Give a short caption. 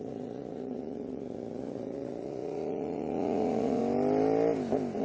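KTM 990 Supermoto R's V-twin engine with a Leo Vince aftermarket exhaust, pulling away from a standstill and accelerating hard.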